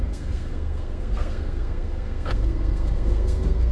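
Scania N230 single-deck bus running on the road: a steady low engine rumble with a few sharp rattles, then a tone that rises in pitch and gets louder from about halfway through as the bus picks up speed.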